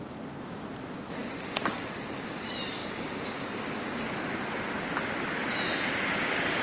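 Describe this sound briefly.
Outdoor ambience.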